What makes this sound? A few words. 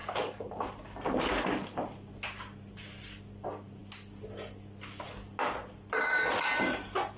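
jars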